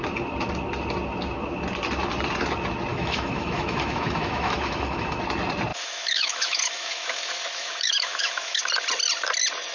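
Plastic MRE drink pouches being shaken to mix chocolate protein powder with water: steady rustling and sloshing, then about halfway through many sharp, high squeaks from the crinkling plastic.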